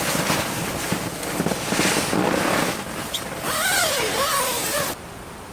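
Tent fabric and bedding rustling and crinkling as someone shifts about inside a mesh inner tent. A short wavering pitched sound rises and falls for about a second and a half near the end, then the sound cuts off suddenly.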